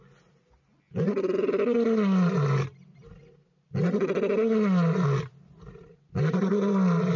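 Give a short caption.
Male lion roaring.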